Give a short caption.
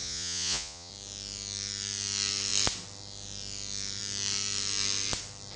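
Jacob's ladder arc driven by a 15,000-volt, 30 mA neon sign transformer: a steady electrical buzz and hum, with the arc's crackle growing louder as it climbs the copper-pipe electrodes.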